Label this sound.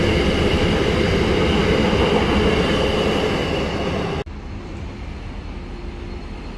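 freight train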